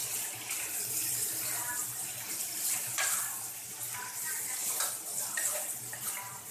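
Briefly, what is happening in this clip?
Hot oil sizzling in a frying pan as food is stirred with a wooden spatula, with a few sharp knocks of the spatula against the pan.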